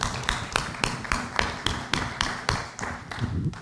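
Applause for a person just introduced: one person clapping close to the microphone at about four claps a second, over lighter clapping from a small audience. The clapping stops a little under three seconds in and the hiss fades soon after.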